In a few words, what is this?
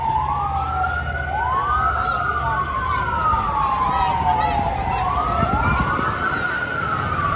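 siren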